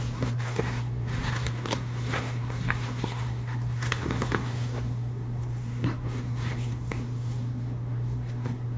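Paper crinkling and tearing as small stickers are peeled off a sticker sheet and pressed onto a paper planner page, with many short crackles and taps in the first half that thin out later. A steady low hum runs underneath.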